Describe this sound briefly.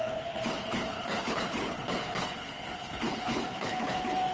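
Electric local train pulling out of the station, its motors whining in a slowly rising tone as it picks up speed, over a rapid run of wheel clicks on rail joints and points.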